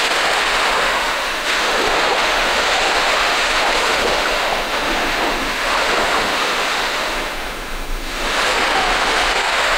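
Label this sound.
waves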